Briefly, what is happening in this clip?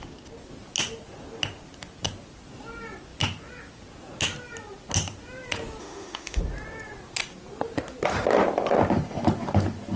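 Sharp clicks and taps of an LED bulb and small tools being handled.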